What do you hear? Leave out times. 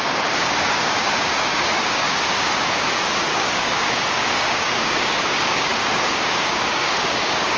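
A tall waterfall's falling water, heard as a steady, even rush that does not change.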